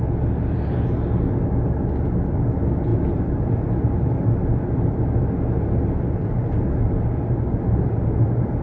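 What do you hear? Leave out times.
Steady low rumble of a car's engine and tyres heard from inside the cabin while driving.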